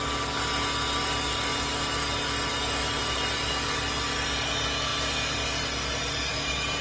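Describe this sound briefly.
Double-cutter CNC wood lathe running, its motors whining steadily while the cutters turn a wooden blank.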